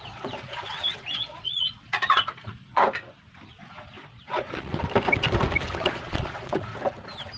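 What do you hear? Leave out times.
Chickens clucking, with many short, high, downward-sliding peeps repeating through most of the stretch.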